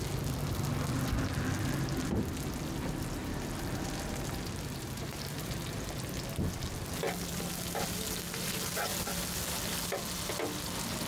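Food frying in hot oil in a pan: a steady sizzle that grows louder about eight and a half seconds in, with several sharp clicks and taps on top of it.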